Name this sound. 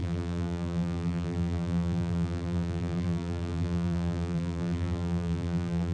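background hum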